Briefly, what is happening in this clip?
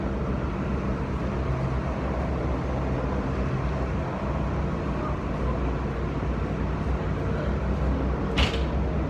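Articulated Nova Bus city bus passing and pulling away, a steady low drone of engine and road noise mixed with street traffic.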